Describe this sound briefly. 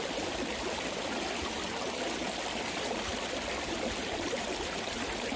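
Steady rushing of a rain-swollen mountain stream flowing over rocks.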